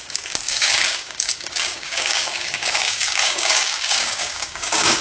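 Thin plastic toy wrapper crinkling and rustling as small hands pull it open and work a sticky toy out of it, with one sharper snap near the end.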